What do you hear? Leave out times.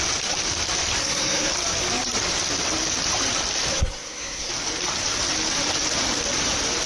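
Water noise from rain-flooded streets.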